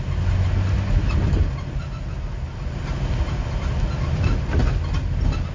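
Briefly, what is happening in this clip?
Steady low rumble of engine and road noise, heard from inside a moving vehicle.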